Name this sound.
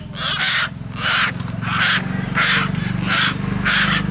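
hill myna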